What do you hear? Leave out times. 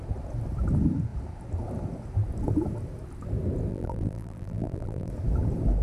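Water sloshing and splashing around a GoPro action camera, heard as a muffled, rising and falling rumble.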